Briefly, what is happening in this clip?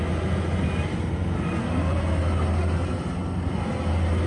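Modified Kubota combine harvester's diesel engine working hard as the bogged-down machine tries to crawl out of deep mud on its tracks.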